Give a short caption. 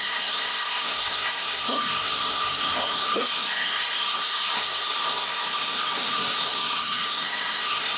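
Sawmill band saw running steadily and cutting small sengon logs into boards: a constant high hiss and whine.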